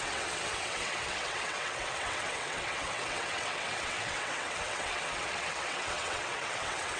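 Sweet-and-sour tamarind, soybean and ginger sauce sizzling and bubbling hard in a hot pan around two fried fish, a loud, steady, dense crackling hiss.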